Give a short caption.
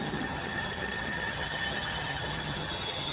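Oil sizzling steadily in a pan as spice-coated boiled eggs fry in it.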